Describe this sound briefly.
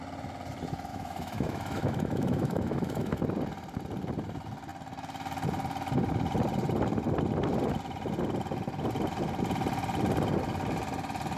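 Kirloskar power tiller's single-cylinder diesel engine running steadily under load as the tiller works through a flooded paddy field, its loudness swelling and easing as it moves.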